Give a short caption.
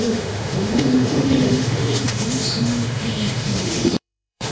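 Pouter pigeons cooing over and over in a loft, low rolling coos with a few sharp clicks between them.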